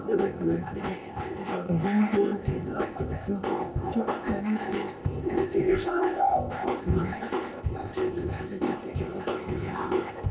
At Dashen Bet, all evenings, two men and a woman interpret popular and traditional songs. In this sound, the most old man sings and dances (better than Tom Jones).
Au Dashen Bet, tous les soirs, deux hommes et une femme interprètent des chansons populaires et traditionnelles. Dans ce son, l' homme le plus vieux les chante et danse (mieux Que Tom Jones).
Addis Ababa, Ethiopia, January 2015